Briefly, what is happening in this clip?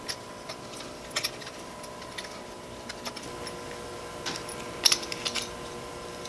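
Small clicks, clinks and knocks of hand tools and plug parts being handled while wire ends are fitted into a 220-volt plug's terminals and its screws are tightened, coming irregularly with a few louder knocks, over a faint steady hum.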